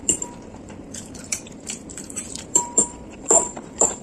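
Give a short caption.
A metal spoon clinking against a ceramic noodle bowl.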